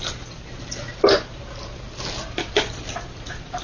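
Cola poured from a paper cup onto ice in a glass jar: a thin stream dripping and crackling over the ice, with two louder clicks about one and two and a half seconds in.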